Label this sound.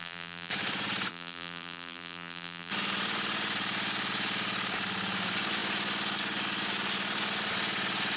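petrol engine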